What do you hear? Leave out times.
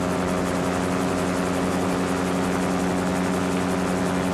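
Gyrocopter's engine and propeller running steadily in flight, a constant drone with a rush of wind over it.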